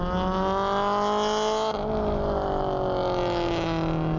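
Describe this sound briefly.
C5 Corvette's 5.7-litre V8 heard from inside the cabin while lapping a track, revs climbing under acceleration and falling away on lifts and braking, over and over.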